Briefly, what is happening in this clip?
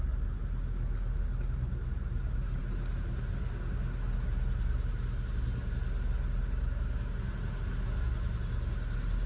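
Boat engine running steadily: an even, low rumble with no change in speed.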